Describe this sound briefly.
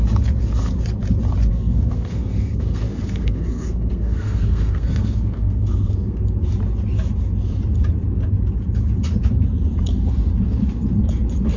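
Steady low rumble of a moving passenger train heard from inside the carriage.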